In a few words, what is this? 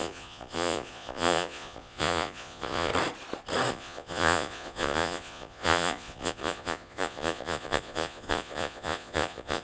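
hand saw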